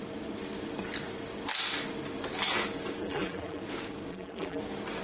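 A person chewing dry, unbuttered toast, with crunching right up at the microphone: two loud crunches about two seconds in, then fainter ones about every half second to second. A faint steady hum runs underneath.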